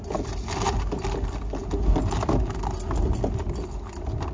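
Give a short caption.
Vehicle rattling and clattering as it bumps slowly over a rough, rocky dirt road: many irregular short clicks and knocks from the cabin over a steady low rumble of engine and tyres.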